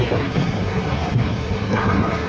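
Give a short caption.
Train running along the track, with the continuous rumble and clickety-clack of wheels over rail joints.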